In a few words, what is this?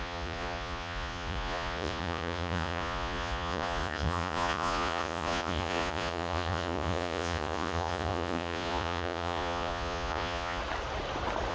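river water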